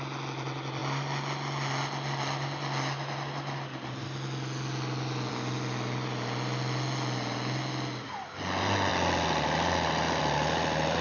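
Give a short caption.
Pulling tractor and truck engines running hard under load while dragging a weight sled, in several clips cut together.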